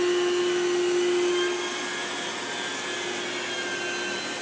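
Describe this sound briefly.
Rotary carpet-cleaning extraction head (Rotovac) working across carpet, with the steady whine of the cleaning machine's vacuum.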